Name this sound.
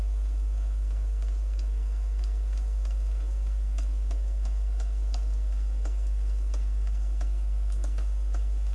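computer clicks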